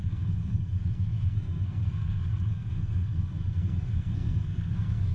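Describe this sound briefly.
The twin turbocharged six-cylinder Continental engines of a Cessna 303 Crusader running at low power during the ground roll on a dirt runway, a steady low rumble.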